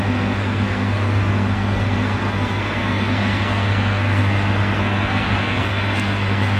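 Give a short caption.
Steady low hum under a constant hiss, with no change in level.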